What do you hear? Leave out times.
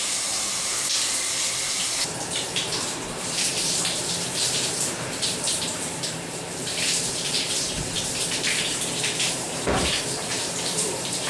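Rain shower head running, water spraying steadily and splashing over a person's face and head.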